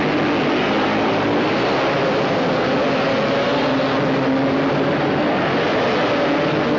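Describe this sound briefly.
Several racing three-wheeler engines running hard together, their pitch wavering up and down as the riders throttle through the turns.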